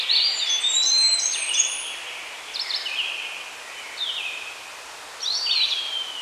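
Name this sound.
bird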